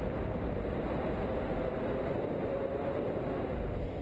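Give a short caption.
Airflow rushing over the microphone of a pole-mounted camera on a tandem paraglider in flight.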